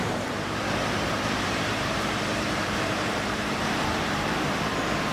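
MAN concrete mixer truck's diesel engine running steadily as the truck drives along the road, a constant low engine hum under a broad hiss of road and tyre noise.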